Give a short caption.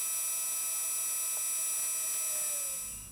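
A paint spray gun hissing loudly as compressed air drives the paint out, with steady whistling tones in the hiss.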